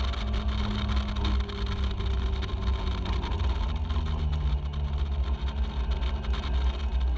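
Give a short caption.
Caterham Seven race car's four-cylinder engine heard from the open cockpit, pulling hard through the gears.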